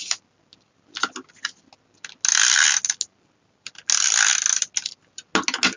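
Tape runner laying adhesive on paper card pieces: two short rasping strokes, with light paper taps and rustles around them and a sharp click near the end.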